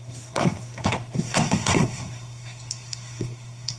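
Plastic Lego bricks clicking and clattering as they are handled and pressed together, with a burst of several sharp clicks in the first two seconds and a few faint ticks after.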